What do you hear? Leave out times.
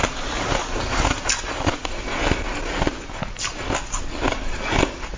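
Balls of frosted white ice being bitten and chewed: a dense, unbroken run of loud crunches and crackles.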